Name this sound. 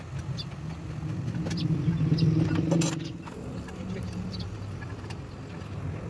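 vehicle engine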